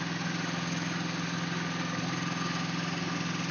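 Concrete mixer truck's diesel engine running steadily, a constant low hum that holds level throughout.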